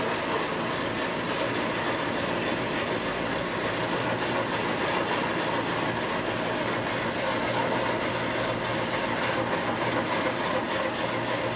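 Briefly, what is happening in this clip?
Nylon-brush onion and potato washing-peeling machine running, its brush rollers churning a load of onions under a water spray jet. A steady, even mechanical noise with a low hum that does not change.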